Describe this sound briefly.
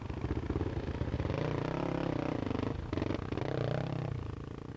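Dirt bike engine revving hard, rising and falling in pitch as the bike climbs a steep, sandy hill under load.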